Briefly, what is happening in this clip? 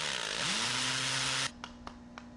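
Corded drill with a concrete bit boring pilot holes into a concrete slab for a threshold.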